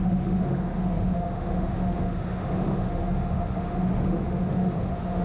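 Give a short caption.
Steady drone of a tour boat's engines while underway, mixed with the rushing noise of wind and water across the open deck.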